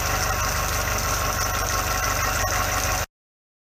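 Steady low hum of an idling engine with an even pulse, cutting off abruptly a little over three seconds in.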